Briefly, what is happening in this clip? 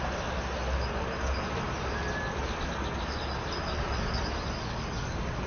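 Steady outdoor background noise: a low rumble with faint, intermittent high-pitched chirping over it.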